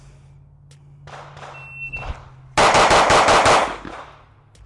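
A shot timer beeps once to start a timed drill, and about a second later a CZ Shadow 2 Compact 9mm pistol fires six fast shots, about a fifth of a second apart.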